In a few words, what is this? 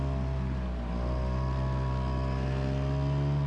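outboard motor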